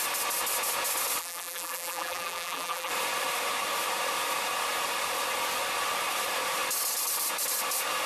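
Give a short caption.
Steady motor drone with a few fixed hum tones.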